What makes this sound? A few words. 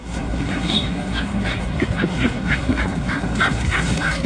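puppy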